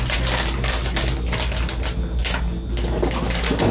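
Irregular rustling and scratchy clicks of a cloth being rubbed and crumpled in the hands while wiping.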